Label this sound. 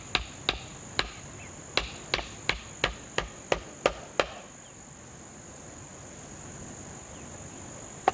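hammer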